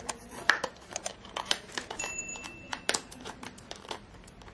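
Crinkling and rustling of small gift packaging being handled and unwrapped by hand, with many irregular little clicks and crackles.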